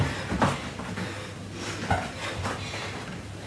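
A woman breathing hard in short, faint puffs, out of breath from a cardio workout. Soft movement sounds come as she bends down and walks her hands out on an exercise mat.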